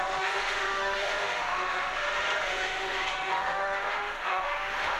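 Two-stroke 250cc Grand Prix racing motorcycles running at high revs out on the circuit, several engine notes overlapping, their pitch gliding down and back up as the bikes pass.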